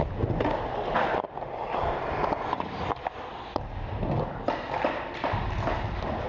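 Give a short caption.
Skateboard wheels rolling over a skatepark floor and ramps: a steady rolling rumble broken by several sharp clacks and knocks of the boards.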